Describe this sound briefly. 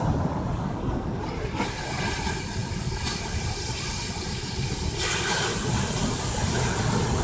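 Surf breaking and washing up a sandy beach over a steady low rumble.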